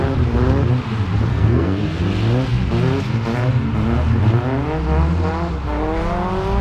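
Several classic Lada (Zhiguli) engines revving up and down at once as the cars drift. Their overlapping notes rise and fall, and one engine climbs steadily in pitch near the end.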